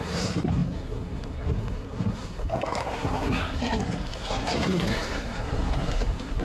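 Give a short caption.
Wind buffeting the microphone and water slapping against a boat's hull.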